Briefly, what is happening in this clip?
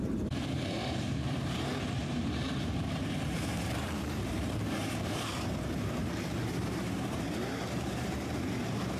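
Dirt late model race cars' V8 engines. First comes a low rumble close to a car in the pits.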